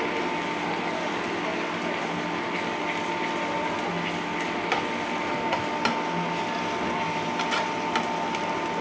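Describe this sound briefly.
Sliced onions frying in ghee in a steel pan, stirred with a spoon that clicks and scrapes against the pan at irregular moments.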